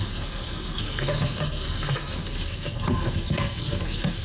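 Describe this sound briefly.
Kitchen tap running steadily into a sink while pans are washed by hand, with frequent short clinks and knocks of cookware against the sink and each other.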